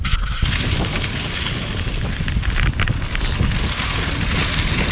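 Mountain bike ridden at speed: steady crackling tyre noise over rough ground with wind rumbling on the action-camera microphone, and a few sharp clicks near the start.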